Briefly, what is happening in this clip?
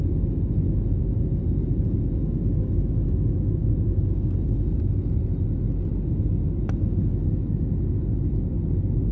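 Jet airliner cabin noise in flight: a steady, loud rumble of the engines and airflow.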